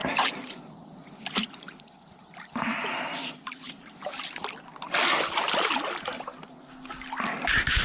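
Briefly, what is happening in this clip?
Heavy breathing and gasps of an angler playing a hooked wels catfish, mixed with water splashing around an inflatable boat.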